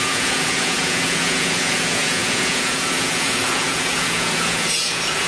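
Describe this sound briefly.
Sawmill band saw running and cutting red meranti timber: a loud, steady noise of blade and drive.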